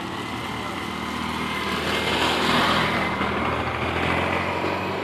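A motor vehicle's engine passing close by, its sound building to the loudest point about two and a half seconds in and then easing off.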